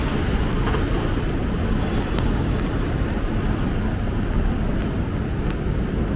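Steady city street noise of traffic on rain-wet streets: a low rumble with an even hiss, with a faint click about two and a half seconds in.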